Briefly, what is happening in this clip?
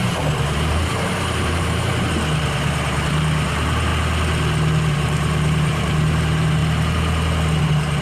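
Four-wheel-drive truck fording a creek and pulling out up the bank: water rushing and splashing around the vehicle over the steady engine.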